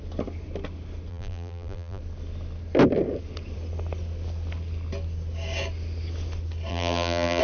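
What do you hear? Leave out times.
Scraping over thin ice.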